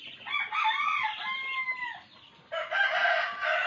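A rooster crowing twice: a long crow that holds its pitch and then drops at the end, followed by a second crow about two and a half seconds in.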